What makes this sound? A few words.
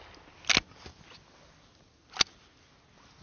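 rifle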